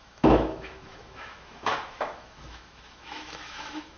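A single loud knock with a short hollow ring about half a second in, then two lighter knocks around two seconds in, and light rustling near the end.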